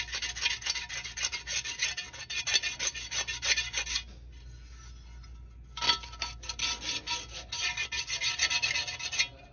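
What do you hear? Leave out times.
Old gasket material being scraped off the metal flange of a golf cart's rear-end differential pan. The scraping comes as rapid rasping strokes in three bursts with short pauses between; the first burst is the longest.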